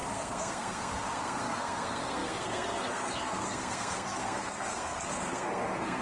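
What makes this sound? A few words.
jet airliner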